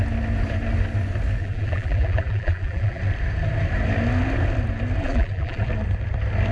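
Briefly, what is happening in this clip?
Polaris RZR 1000 side-by-side's parallel-twin engine running under load through a creek crossing, with water splashing against the machine.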